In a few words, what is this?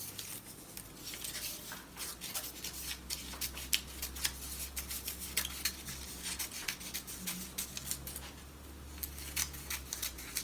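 scissors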